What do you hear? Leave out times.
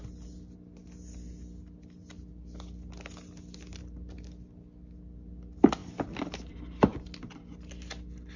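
Plastic wrap and protective film being peeled and paper packaging rustled by hand, with several sharp clicks and knocks of nails and items on plastic and cardboard.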